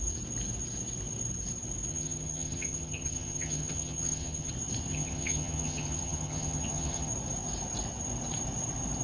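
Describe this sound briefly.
Crickets chirring steadily in one unbroken high-pitched trill, with faint scattered ticks.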